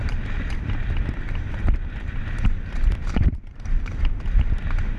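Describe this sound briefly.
A palomino mare's hooves beating fast on a dirt woodland track, heard from the rider's helmet, with steady wind rumble on the microphone.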